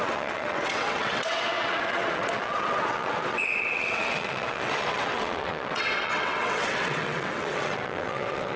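Indoor ice hockey game heard from the stands: a steady din of skates and sticks on the ice, thuds and spectators shouting in a large echoing rink. A short, sharp, high ringing tone sounds a little under three and a half seconds in.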